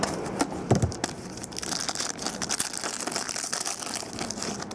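Foil trading-card pack being torn open and crinkled by hand: a dense, high crackling. A few knocks come first as the cardboard box is opened.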